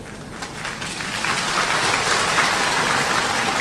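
Audience applause, swelling gradually from about a second in and then continuing steadily.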